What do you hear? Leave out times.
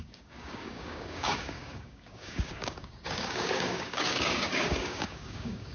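Soft, irregular rustling and scuffing of fur on a plush blanket as cats shift about and groom, with a few light knocks.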